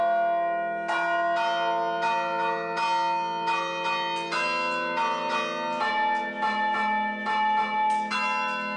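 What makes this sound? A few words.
carillon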